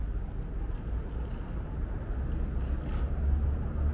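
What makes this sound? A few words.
vehicle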